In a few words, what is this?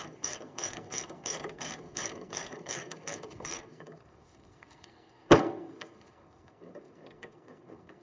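ratchet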